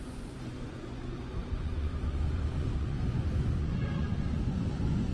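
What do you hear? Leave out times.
Manila LRT Line 1 light-rail train pulling away from an elevated station platform.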